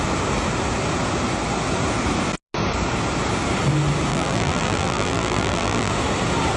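Loud, steady rushing roar of the Godavari river in flood, pouring past a bridge after upstream dam gates were opened. The sound cuts out for a split second about two and a half seconds in.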